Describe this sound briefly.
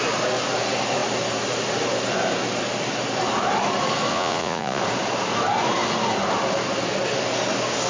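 Steady rushing machine noise from an Amada Astro 165W robotic press-brake cell at work.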